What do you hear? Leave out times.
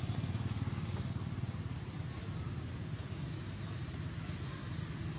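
Steady outdoor background noise: a constant high-pitched drone over a low, motor-like rumble.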